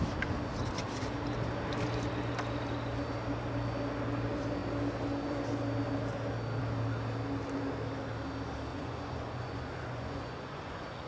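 A steady engine drone with a low hum that holds one pitch, easing off about ten and a half seconds in.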